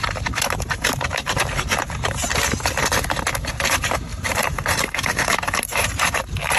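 Irregular clicks and scrapes, several a second, of a thin rod prodding and scraping against rock in a crevice where a crab is wedged.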